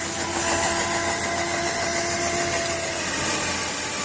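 Small battery-powered BO gear motor of a cardboard toy truck running with a thin steady whine over a steady hiss.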